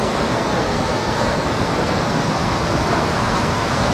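Ocean surf breaking and washing up the beach: a steady rush of noise, with wind rumbling on the microphone.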